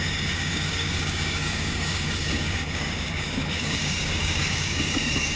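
A sportfishing boat's engines running steadily, a low even hum under a steady hiss of wind and water.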